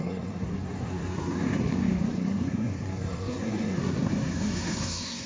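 CrossCountry Class 220 Voyager diesel-electric multiple unit running past along the platform: a steady drone from its underfloor diesel engines over wheel-on-rail rumble, with a thin high whine above. The sound fades away about five seconds in as the train clears.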